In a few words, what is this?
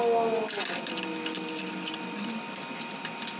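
electric screwdriver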